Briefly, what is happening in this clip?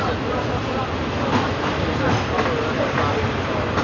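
Steady rumble of an old Taiwan Railway passenger coach running on the track, heard from inside the car, with clicks from the wheels and rail joints.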